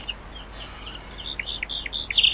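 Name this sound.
songbird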